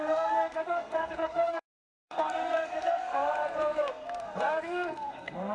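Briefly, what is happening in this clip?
A man's voice commentating in long, drawn-out pitched phrases, close to chanting.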